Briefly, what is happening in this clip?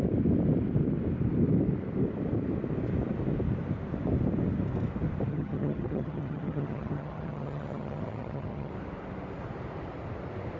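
Strong wind buffeting the microphone.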